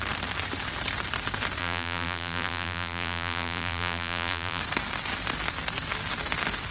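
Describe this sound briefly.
Steady rain falling, an even hiss with many scattered drops ticking.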